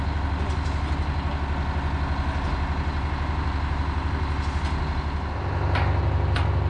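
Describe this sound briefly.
Heavy diesel engine running steadily with an even low pulse.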